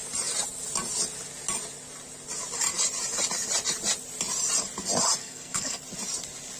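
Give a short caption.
Slotted metal spatula scraping and knocking against a metal kadhai, stirring spices into vegetables frying in oil, with a sizzle underneath.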